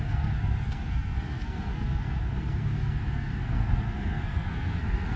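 Steady rumble of road traffic, with a low drone that swells and fades as vehicles pass.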